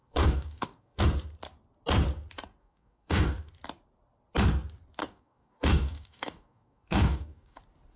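Ball-peen hammer striking the glass back of an iPhone 4 over and over, about one dull, knocking blow a second and slowing slightly, around eight in all, the phone sitting in a thin plastic tray. The blows stop near the end, leaving a few faint light taps.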